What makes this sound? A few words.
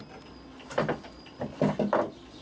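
file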